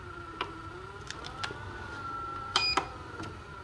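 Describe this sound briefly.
Electric foot massager running, its motor whining with a pitch that slowly rises and falls as the rollers work.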